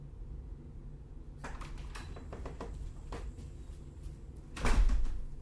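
Front door being opened with a few latch clicks, then shut with a loud bang about four and a half seconds in.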